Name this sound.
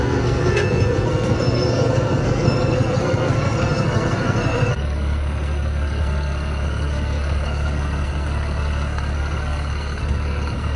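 tractor engine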